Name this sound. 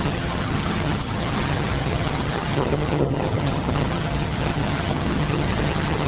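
thunderstorm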